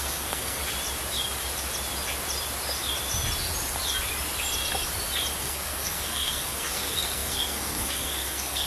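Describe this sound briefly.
Small birds calling and chirping over and over in short high notes, with a steady high hiss and a low rumble underneath.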